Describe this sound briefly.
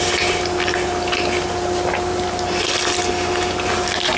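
Close-miked mouth sounds of a person eating creamy fettuccine alfredo: wet chewing, lip smacks and noodle slurps, scattered irregularly. A faint steady two-tone hum runs underneath.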